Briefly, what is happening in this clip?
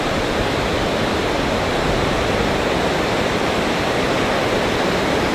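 Steady rushing noise of surf.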